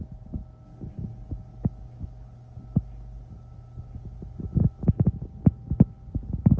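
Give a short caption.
Road construction heard from inside the building.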